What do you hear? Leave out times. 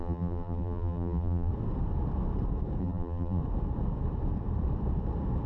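Steady road noise inside a car cruising on a wet motorway: tyre roar and engine running evenly at speed.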